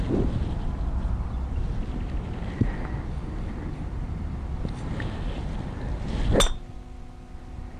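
A golf driver striking a ball once, near the end: a single sharp crack with a brief metallic ring, over a steady low background rumble.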